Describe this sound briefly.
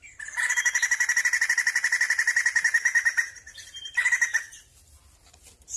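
Sumatran laughingthrush (poksay jambul Sumatera) calling.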